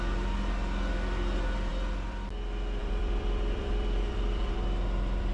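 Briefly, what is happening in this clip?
Valmet farm tractor's diesel engine running steadily.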